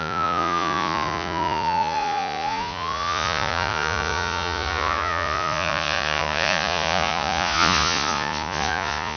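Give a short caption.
Police siren wailing, its pitch sweeping slowly up and down, over the noise of speeding cars' engines and tyres.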